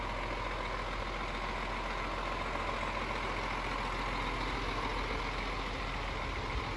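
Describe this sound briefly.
Scania G440 tractor unit's 13-litre straight-six diesel engine idling steadily.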